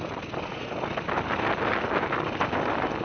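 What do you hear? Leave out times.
Dirt bike engine running under changing throttle while climbing bare sandstone, heard close up from a camera mounted on the bike.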